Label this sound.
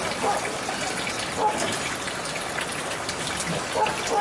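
water drip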